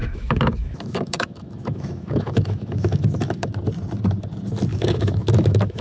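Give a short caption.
Irregular small clicks and scrapes of a flat-tip screwdriver working at the black plastic locking clip on a seatbelt's electrical connector.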